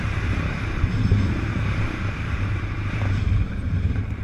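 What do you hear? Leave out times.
Off-road machine's engine under a rider on sand dunes, heard from a helmet-mounted camera.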